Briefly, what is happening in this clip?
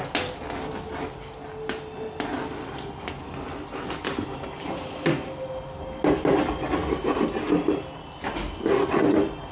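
A kitten playing at a cardboard box and plastic tray: claws scratching and scrabbling, cardboard rustling, and irregular light knocks and scrapes.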